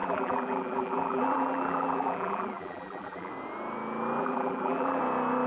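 Off-road race truck's engine heard from inside the cab while driving on a dirt track. It eases off about two and a half seconds in, then builds again, with a high whine rising and falling along with it.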